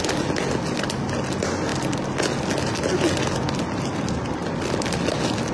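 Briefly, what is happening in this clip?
Thin plastic food bag crinkling and rustling as fingers pick food out of it, with scattered small crackles and clicks at an irregular pace.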